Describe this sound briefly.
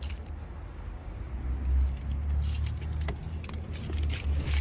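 Handling and movement noise in a pickup truck's cab.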